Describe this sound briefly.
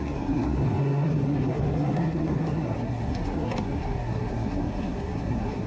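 Tow truck's engine and road noise heard from inside the cab while it drives loaded with an SUV on the bed.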